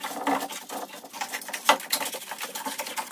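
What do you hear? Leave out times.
Crinkling and rustling of packaging: plastic wrap and foam inserts being pulled out of a new air fryer oven's cavity, with irregular crackles and a few sharp knocks.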